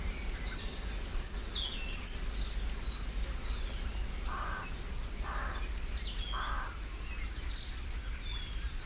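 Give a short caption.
Many small birds calling at once in a tree: a busy stream of short, high, falling chirps and twitters.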